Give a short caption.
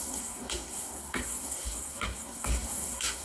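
Thick tomato stew simmering and being stirred with a wooden spatula in a frying pan: irregular sharp pops and clicks from bubbles bursting in the sauce and the spatula against the pan, over a wet bubbling sound.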